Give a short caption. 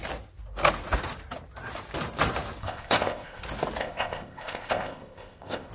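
Plastic clips snapping and plastic parts clicking and knocking as the mesh grille insert is pried out of a Peugeot 308 front bumper. The snaps come irregularly.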